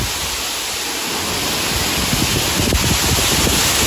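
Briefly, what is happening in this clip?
Gusty wind buffeting the phone's microphone in uneven low rumbles.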